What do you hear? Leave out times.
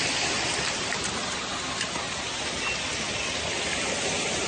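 Rushing creek water.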